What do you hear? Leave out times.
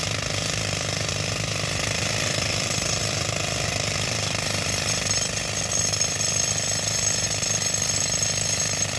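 Pneumatic rock drill hammering steadily into hard rock, its air fed by a tractor-driven air compressor: a loud, continuous rapid rattle.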